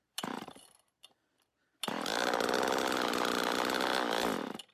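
Homelite Super EZ Automatic two-stroke chainsaw being pull-started on a first start after fresh fuel went into the drained saw. A short burst about half a second in, then about two seconds in the engine catches and runs for nearly three seconds before cutting off suddenly.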